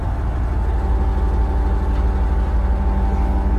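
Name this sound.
grader engine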